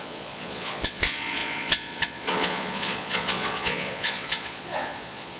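Stainless sheet-metal access door lid clanking against its frame as it is seated and handled: a string of sharp metal knocks and taps, a few of them ringing briefly.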